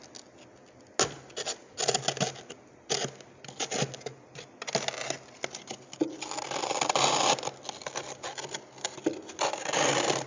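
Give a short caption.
Small plastic ice cream tub scraping thick frost inside a freezer.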